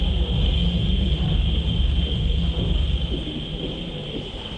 basel, dreispitz, shift festival, installation in zugwagon 01
soundmap international
social ambiences/ listen to the people - in & outdoor nearfield recordings